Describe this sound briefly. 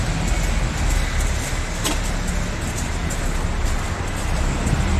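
City street traffic: cars driving past over a steady low rumble.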